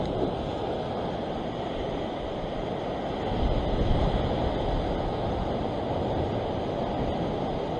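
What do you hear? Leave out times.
Ocean swell surging and washing over a rock ledge, with wind buffeting the microphone; the rushing noise swells and eases slowly.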